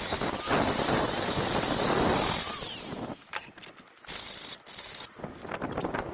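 Angle grinder grinding steel on the worn garage door opener trolley clamped in a vise, a steady high whine over the grinding noise. About two and a half seconds in it is switched off and spins down, followed by quieter scattered clicks and knocks.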